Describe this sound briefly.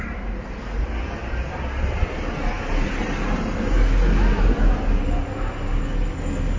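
Street traffic in a city centre.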